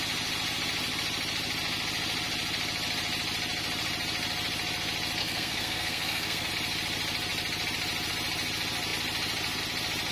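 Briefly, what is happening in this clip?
Sawmill band saw running steadily and ripping a pine beam into boards: a constant, even machine hum from the saw and its drive, with no changes in pitch or level.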